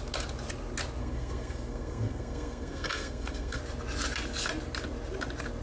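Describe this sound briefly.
Scattered light clicks and taps of a plastic model-car kit's body and interior tub being handled and fitted together.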